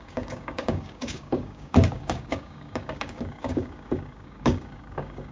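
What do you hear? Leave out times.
Screwdriver working at a joint in a washing machine's plastic body: irregular clicks, knocks and scrapes of the metal tool against the plastic.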